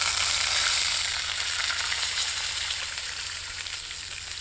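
Water poured into a frying pan of hot oil with fried garlic and crushed dried red chillies, sizzling loudly the instant it hits and then slowly dying down as it keeps pouring.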